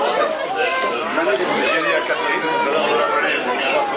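Several people talking over one another: indistinct, overlapping chatter of a gathered group.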